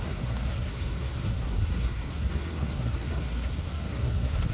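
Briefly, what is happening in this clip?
Interior of a Scania OmniExpress coach on the move: a steady low engine drone under a loud, even hiss of the air conditioning.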